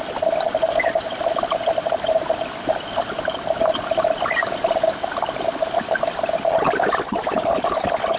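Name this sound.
spray gun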